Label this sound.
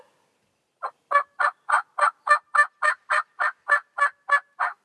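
wild turkey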